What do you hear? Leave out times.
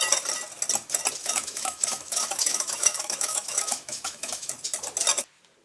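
Crepe batter being made in a glass bowl. First a wire whisk works flour through a sieve with a fast scratchy rustle.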